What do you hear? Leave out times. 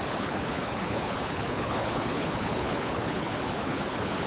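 Steady rushing noise of surf and wind at the shore.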